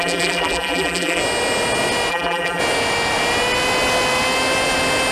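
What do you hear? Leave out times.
Electric motor and pusher propeller of a Wing Wing Z-84 flying wing in flight, heard from its onboard camera: a steady high whine over wind rush.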